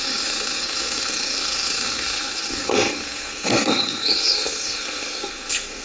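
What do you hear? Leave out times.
Rear door latch and handle of a Toyota Hilux double-cab pickup clicking as the door is opened.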